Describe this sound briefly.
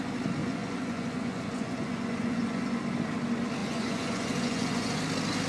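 1945 Willys MB jeep's four-cylinder flathead engine running while the jeep is driven.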